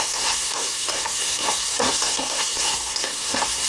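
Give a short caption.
Sliced onion, carrot and green onion sizzling in oil in a nonstick wok. Two wooden spatulas stir and toss them, with a steady hiss and frequent irregular scrapes and taps of wood on the pan.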